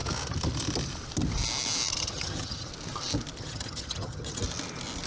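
Scattered knocks and rustles in the bottom of a canoe, with a short hiss about two seconds in.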